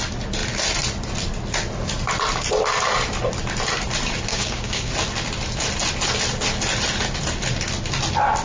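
Handfuls of cat food pieces dropped into a plastic bowl, giving a run of small irregular clicks and rattles. A tabby cat's meow trails off at the very start, and there are short cat calls about two and a half seconds in and again near the end.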